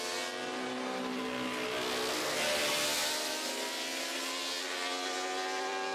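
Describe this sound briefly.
Vintage 500 cc Grand Prix racing motorcycles passing one after another at speed, engines revving hard. Each pass rises in pitch as the bike accelerates and drops away as it goes by.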